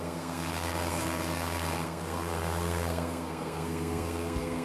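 Paramotor's two-stroke engine and propeller running steadily in flight, one unchanging tone. A rush of air noise over it swells in the first second and eases after about three and a half seconds.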